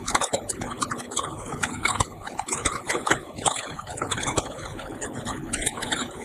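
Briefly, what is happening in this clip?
Hard plastic toy parts clicking, snapping and scraping as a transforming toy vehicle is folded into a robot by hand, with irregular clicks and rattles.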